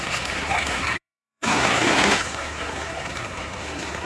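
Steady hiss of rain falling outdoors. It breaks off briefly about a second in, returns with a short louder rush, then settles to a steady hiss.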